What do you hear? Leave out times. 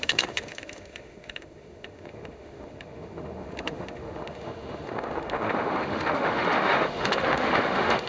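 Wind rushing over the microphone and knobby tyres rolling on dirt singletrack as a Fuji Thrill full-suspension mountain bike descends fast, with the bike clattering and clicking over bumps.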